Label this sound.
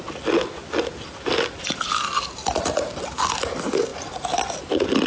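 ice chewing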